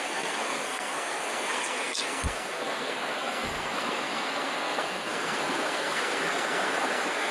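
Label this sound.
river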